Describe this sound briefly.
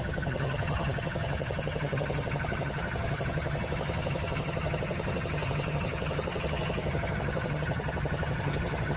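Fishing boat's engine running steadily, a dense low pulsing drone that holds an even level throughout.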